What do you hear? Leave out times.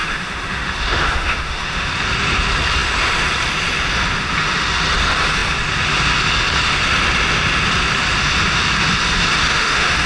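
Skis running fast over groomed corduroy snow, giving a steady hiss, with wind buffeting the microphone as a low rumble.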